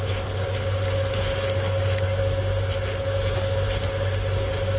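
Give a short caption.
Passenger ferry under way, its engines running at steady cruise: a constant deep drone with a steady higher hum on top.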